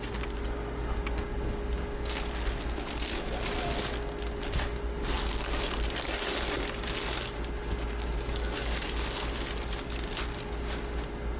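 Clear plastic bag crinkling as it is handled, with a single sharp click a little under 4.5 s in and a louder stretch of crinkling about 5.5 to 6.5 seconds in.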